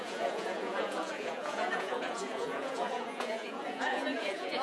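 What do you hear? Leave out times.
Many women talking at once in a crowded room: a steady babble of overlapping conversation.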